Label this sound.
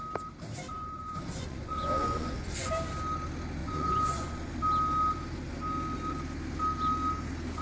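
reversing alarm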